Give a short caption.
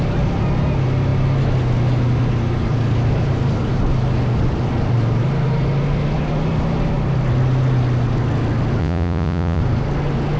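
ATV engine running steadily under way, its pitch wavering slightly.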